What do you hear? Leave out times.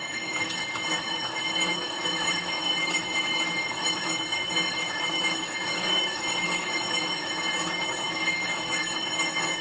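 Stationary exercise bike pedalled hard: a steady whir with several constant high whining tones, holding even throughout.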